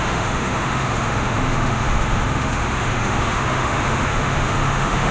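Mitsubishi Fuso truck's diesel engine running steadily at low speed, heard from the cab as a low drone.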